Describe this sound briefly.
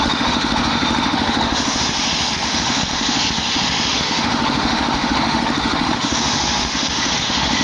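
Stationary single-cylinder diesel engine running steadily, belt-driving a homemade table circular saw whose blade rips through planks of waru (sea hibiscus) wood. The sawing noise comes and goes in stretches as the boards are fed through, over the constant engine beat.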